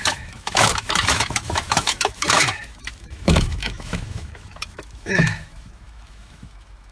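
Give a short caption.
Clicks, knocks and rattles of a truck's door window and door hardware being worked open by hand from inside the cab.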